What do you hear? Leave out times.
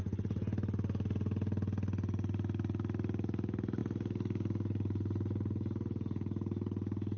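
Small 125cc ATV engine running steadily at an even, unchanging speed, with no revving.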